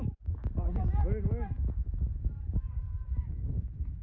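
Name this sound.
shouting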